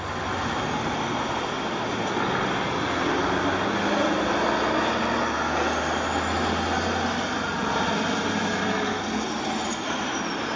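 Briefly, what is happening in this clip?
City road traffic dominated by heavy diesel engines, heard in several short shots with abrupt cuts between them; the engine notes rise as vehicles accelerate.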